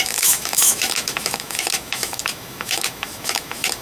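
Irregular plastic clicks and rustles from a hand-held pistol-grip RC transmitter as its controls are worked close by, with no steady motor sound.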